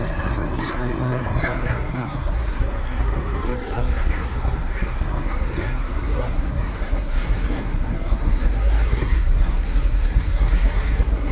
South Xizang Road, Shanghai - In front of the Convenience stores
In front of the Convenience stores, Traffic Sound, Various brake sounds, Binaural recording, Zoom H6+ Soundman OKM II
Shanghai, China